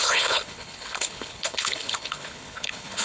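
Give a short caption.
Someone biting, chewing and knife-cutting crisp fresh fruit flesh: scattered sharp crunching clicks.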